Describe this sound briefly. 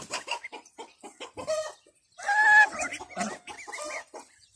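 Domestic geese and their goslings calling: a scatter of short soft calls and peeps.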